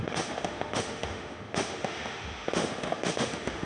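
Fireworks going off: a fast, irregular string of sharp bangs, several a second, some louder than others.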